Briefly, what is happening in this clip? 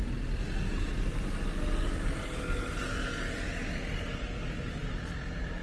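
A car passing on the adjacent road.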